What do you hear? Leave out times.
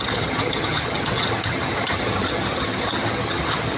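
Light metallic clicks and taps of bolts being worked out of a chrome Harley-Davidson brake caliper as it is handled.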